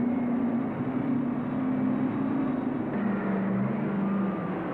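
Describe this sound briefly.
Heavy diesel engines of open-pit mining equipment, a loader and haul trucks, working.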